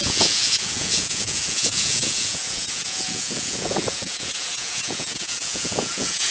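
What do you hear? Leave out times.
Sandblaster gun blasting abrasive grit onto a 1966 Mustang's sheet-steel floor pan.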